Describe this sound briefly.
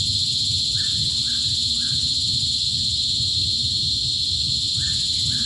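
A steady, high-pitched chorus of crickets and cicadas over a low rumble. A bird chirps a few times in short groups of three quick notes.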